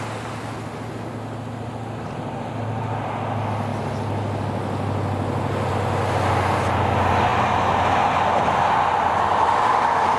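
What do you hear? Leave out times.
Sea waves washing against the sea wall as a steady background.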